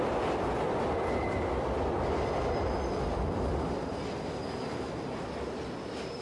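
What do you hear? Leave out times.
Subway train rushing through an underground station.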